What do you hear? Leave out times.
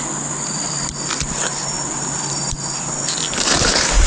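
Insects chirring steadily at a high pitch.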